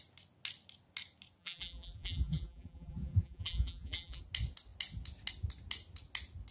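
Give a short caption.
Toy cap gun's trigger clicked over and over without firing any caps.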